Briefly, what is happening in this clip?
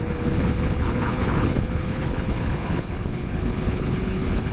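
Onboard sound of a Caterham Seven Academy race car at full speed: the engine pulling hard at high revs under a heavy rush of wind.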